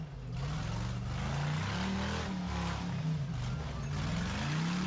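Rock-crawler buggy's engine revving hard, its pitch climbing and falling over and over as the driver works the throttle up a steep, rocky dirt climb.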